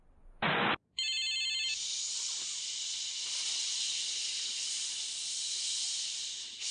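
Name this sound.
hissing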